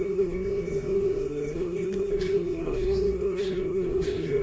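Steady electrical hum, one pitched tone with fainter steady tones below and above it, with a few faint ticks about halfway through.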